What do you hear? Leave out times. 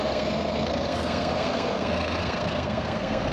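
Helicopter running nearby, a loud steady engine-and-rotor drone that swells a little and eases.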